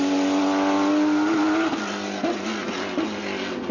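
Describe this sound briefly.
Porsche 911 GT3 race car's flat-six engine at high revs under full throttle, driving past. The pitch climbs and holds high.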